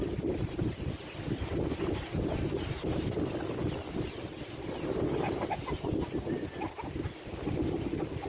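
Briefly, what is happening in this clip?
Chickens clucking, with scattered short calls through the stretch, over low, irregular wind rumble on the microphone.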